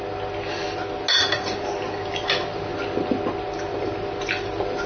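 A metal spoon clinks against a bowl while scooping food: one sharper clink about a second in, then a few faint ticks, in an otherwise near-silent room.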